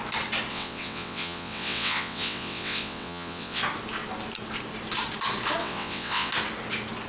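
A small puppy eating dry kibble from a hand: scattered small crunches and clicks, with one sharper click about four and a half seconds in, over a faint low steady hum.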